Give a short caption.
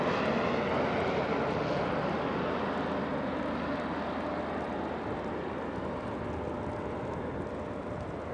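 Twin-turboprop commuter plane on approach passing low overhead.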